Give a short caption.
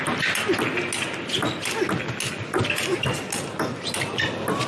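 Table tennis rally.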